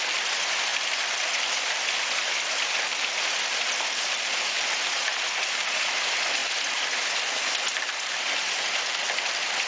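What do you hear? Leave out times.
Hail falling steadily on a wooden deck: a dense, even patter of many small impacts.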